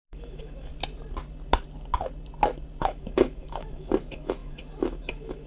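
Close-miked chewing of a soft cream biscuit: sharp mouth clicks and smacks, roughly two a second, after a brief gap of silence at the very start.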